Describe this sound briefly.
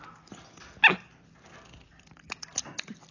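Capuchin monkey eating a piece of ripe fruit close to the microphone: wet bites and chewing smacks.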